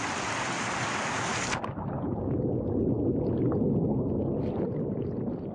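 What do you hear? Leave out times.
Turbulent river current recorded by a camera riding in it.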